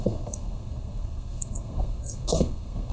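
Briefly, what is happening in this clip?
Computer keyboard and mouse clicks.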